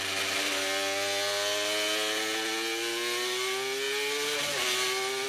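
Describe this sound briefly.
Works Kawasaki KR750 racer's two-stroke triple engine under way at speed.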